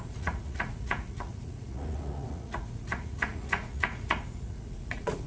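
Kitchen knife slicing a red onion on a plastic cutting board: sharp taps of the blade hitting the board, about three a second, in two runs of five or six strokes with a short pause between, and a last quick pair near the end.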